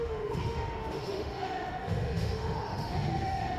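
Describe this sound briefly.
A basketball being dribbled and bouncing on a hardwood gym floor, ringing in a large hall, with players' voices.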